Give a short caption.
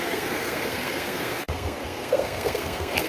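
Shallow, stony river flowing, a steady rushing of water.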